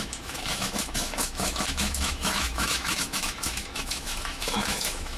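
Scissors snipping along the edge of a plastic bubble mailer: a quiet, quick run of small cuts and crinkles, with a louder rustle of the plastic about four and a half seconds in.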